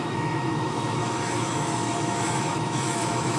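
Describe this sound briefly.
Wood lathe spinning a laser-cut segmented wood pen blank, hardened with CA glue, at about 2,600 RPM while a skew chisel shaves it down. A steady cutting hiss runs under a constant high whine.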